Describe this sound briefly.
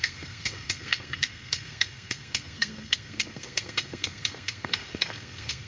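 Pork pieces frying in a pan on a portable gas stove.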